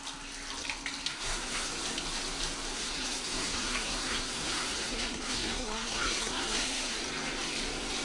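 Water spraying steadily from a hand-held hose nozzle onto a wet dog's coat and splashing onto a tiled shower floor, building up over the first second or so. A faint steady low hum runs beneath it.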